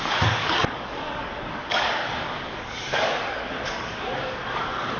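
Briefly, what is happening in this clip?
Ice hockey game play in a rink: a steady scrape and hiss of skate blades on the ice, broken by sharp cracks and knocks of sticks and puck, five or so of them.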